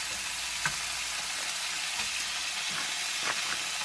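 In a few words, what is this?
knife chopping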